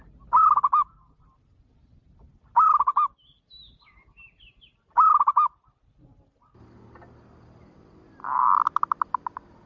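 Zebra dove (perkutut) lure bird cooing: three short, clear warbling trills about two seconds apart, then near the end a louder call that breaks into a quick run of pulses. It is the clear, sharp call used to draw in wild male zebra doves.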